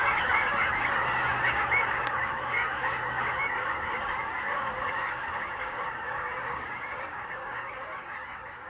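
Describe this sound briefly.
Dense, continuous chorus of honking from a huge flock of Canada geese coming in to land, hundreds of overlapping calls.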